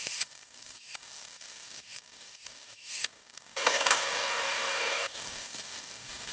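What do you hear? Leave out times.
A run of short edited clips of steel-fabrication shop sounds.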